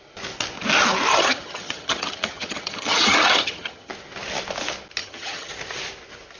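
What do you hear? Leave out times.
Rustling and scraping of a fabric bag being handled and opened by hand, in bursts, with a few sharp clicks in between.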